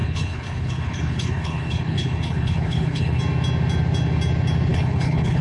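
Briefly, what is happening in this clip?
Metra commuter train passing a grade crossing.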